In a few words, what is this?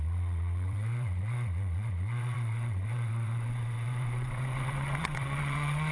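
kart engine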